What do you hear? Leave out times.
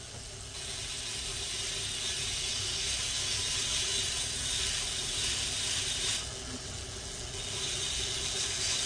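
Rotary carving tool spinning a sintered diamond bit at about four to six thousand RPM, grinding wet fire agate under light pressure.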